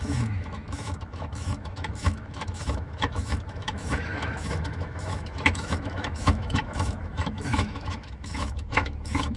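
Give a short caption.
Rapid, uneven metallic clicking and rattling of hand tools working loose the parking brake cable hardware on a Jeep TJ, over a steady low rumble.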